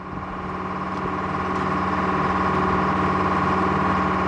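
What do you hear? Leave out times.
Hein-Werner C12HD crawler excavator's engine running under load while the machine works its hydraulics and moves on its steel tracks, with scattered knocks and clanks.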